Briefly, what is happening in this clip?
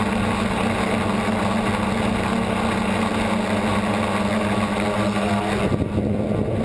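Motors and propellers of a camera-carrying model aircraft in flight, a loud steady buzz of several pitches over a rushing hiss.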